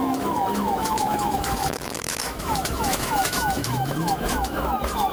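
Police sirens sounding together: one in a slow wail that glides down, rises again about two and a half seconds in, then falls, and one in a fast yelp of about four short falling chirps a second.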